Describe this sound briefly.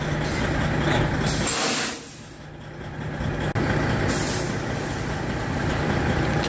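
Semi truck's diesel engine idling, with several sharp hisses of air brakes being released.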